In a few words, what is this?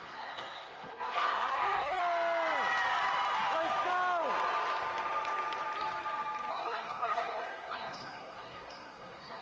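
basketball game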